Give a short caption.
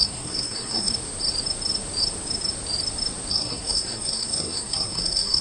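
Crickets chirping, faint: rapid, evenly repeating chirps over a continuous high-pitched trill.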